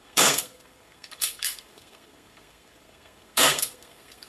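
Chiappa Rhino 50DS CO2 airsoft revolver firing twice in single action, a sharp report about half a second in and another near the end. After each shot comes a short cluster of lighter clicks as the hammer is thumbed back for the next shot.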